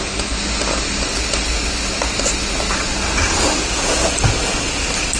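Stylus writing on a drawing tablet: faint scattered ticks and light scratches of the pen tip against the surface as a word is handwritten, over a steady low hum.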